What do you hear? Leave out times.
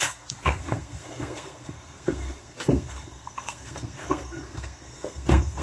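Scattered soft rustles and light knocks as dogs move about on a quilt.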